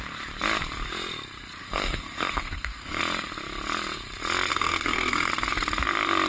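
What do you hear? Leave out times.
Pit bike's Daytona T-Rex 150 single-cylinder four-stroke engine under hard riding, revs rising and falling through the gears, with wind noise on the helmet microphone.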